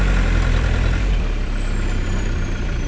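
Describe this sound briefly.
Modified Mahindra jeep's Scorpio engine running steadily.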